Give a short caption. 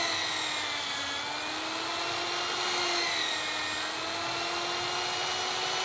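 Bench-mounted electric drill running continuously while it bores a row of holes through a wooden strip.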